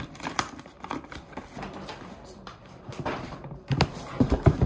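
Wrapping paper rustling and crinkling as a parcel is unwrapped by hand, with taps and knocks from the box underneath being handled, loudest near the end.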